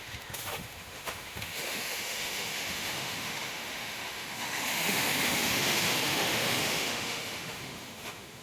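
Small surf wave breaking and washing up the sand: a hiss that swells to its loudest about halfway through and dies away near the end.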